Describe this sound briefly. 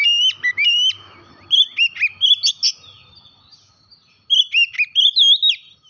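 Oriental magpie-robin (kacer) singing.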